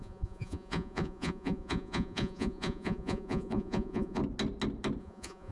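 A hammer tapping quickly on steel at the front brake caliper, about four light blows a second for roughly four seconds, which fits bending back the lock-plate tab on the caliper bolts.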